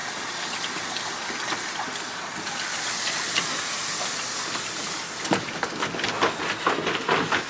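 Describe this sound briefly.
Water splashing in a plastic kiddie pool as a dog paws and plays in it, with a garden hose running into the pool.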